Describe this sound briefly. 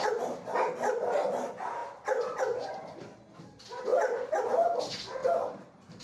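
Shelter dogs barking in repeated bursts from the kennels, several at a time.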